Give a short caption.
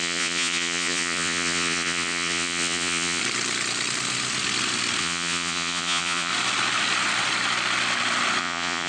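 Light aircraft piston engines and propellers running as the planes taxi, a steady whirring drone whose character changes from one aircraft to the next.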